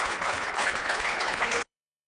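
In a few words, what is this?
crowd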